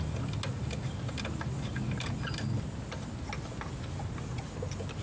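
Small irregular clicks and ticks of spark plug wires and their plastic boots and separators being handled and pressed into place, with a sharper click about five seconds in, over a steady low hum.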